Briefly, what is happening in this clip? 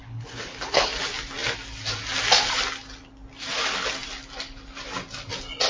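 Clear plastic bag rustling and crinkling as it is pulled off an electric guitar, in several bursts.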